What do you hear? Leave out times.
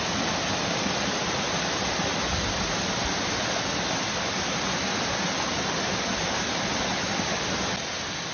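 Yamabiko Falls, a tall waterfall dropping down a rock cliff onto rocks, giving a steady rushing hiss of falling water.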